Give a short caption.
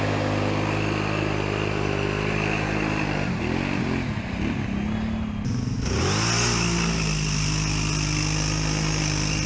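ATV engines revving hard, churning through a deep mud hole, the pitch dropping and climbing again a few times as the throttle is eased and opened.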